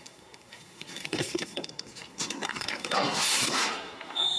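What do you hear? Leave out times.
Key-press beeps from a Honeywell/Ademco Vista alarm keypad: short, high single beeps in irregular clusters as code digits are entered, ending in a quick run of beeps.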